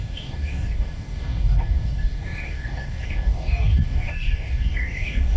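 Birds chirping in short calls over a low, uneven rumble that swells about three and a half seconds in, with a thin steady high tone underneath.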